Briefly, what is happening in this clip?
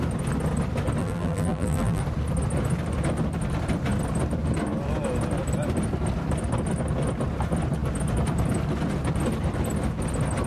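Lada Cossack (Niva) 4x4 driven over rough ground and heard from inside the cabin: a steady engine and drivetrain drone with continual knocks and rattles from the body.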